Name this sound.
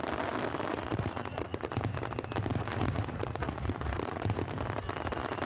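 fireworks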